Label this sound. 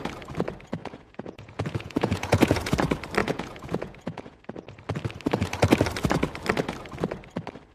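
toy horse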